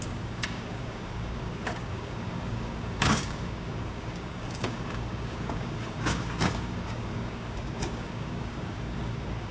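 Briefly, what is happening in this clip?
Wire cutters snipping and wiring being pulled from a stripped microwave oven's metal chassis.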